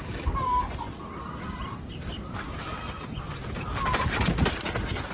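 A horse's hooves thudding on soft dirt as it moves off into a trot on a lunge line, with a loud thud a little under four and a half seconds in. A few short, high chirping notes sound faintly now and then.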